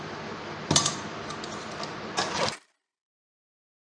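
Cloth and sewing-machine parts being handled as fabric is positioned under the presser foot: a sharp click about a second in, then a few softer clicks and rustles, over a steady hiss. The sound cuts off suddenly to dead silence shortly before the end.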